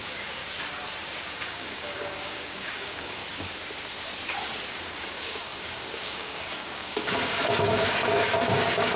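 Water starts suddenly about seven seconds in and rushes loudly down the pipe onto the small turbine of a hand-pumped hydro-power model. Before that there is only a faint steady hiss.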